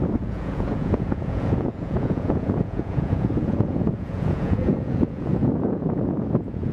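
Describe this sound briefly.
Wind buffeting the microphone on the open deck of a moving ferry, gusting unevenly, with the low running of the ship beneath it.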